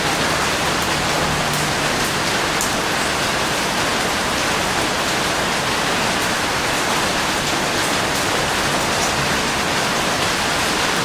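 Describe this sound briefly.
Steady rain falling: an even hiss with scattered, sharper ticks of individual drops striking.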